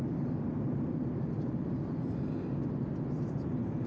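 Steady cabin noise of a jet airliner in cruise: an even, constant low rush of engines and airflow heard from inside the passenger cabin.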